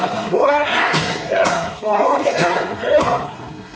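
Punches and kicks landing on Muay Thai pads: about four sharp smacks, with short shouted calls rising in pitch between the strikes.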